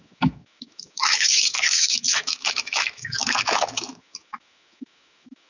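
Crinkling and tearing of a foil hockey-card pack wrapper: a dense crackly rustle of about three seconds starting about a second in, with a few light clicks and rustles before and after.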